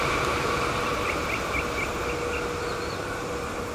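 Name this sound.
electric train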